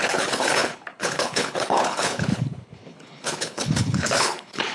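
Spoon and cutlery clinking and scraping against a plate and small serving bowls as food is dished up, in irregular clusters, with a short laugh near the end.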